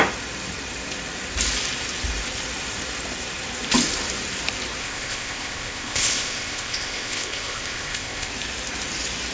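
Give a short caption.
Floured rice balls frying in shallow oil in a pan, a steady sizzle with a few knocks against the pan.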